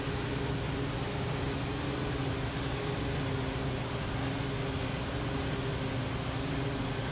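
Krone BigX 680 self-propelled forage harvester chopping maize and blowing it into a silage wagon, with the towing tractor running alongside. A loud, steady machine drone with a steady hum through it.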